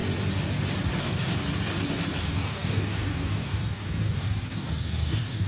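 Steady wind rumble on the microphone with a constant high hiss over it, unchanging throughout; no monkey calls stand out.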